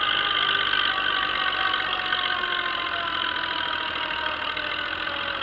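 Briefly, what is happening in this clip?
Vintage farm tractor engine running steadily as the tractor drives along.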